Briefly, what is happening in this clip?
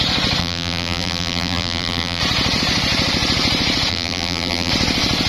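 Homemade circular sawmill's engine running steadily with rapid, even firing pulses.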